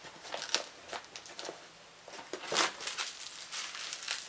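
Packaging being handled: light rustling and crinkling of paper and plastic, with a dozen or so scattered small clicks and taps.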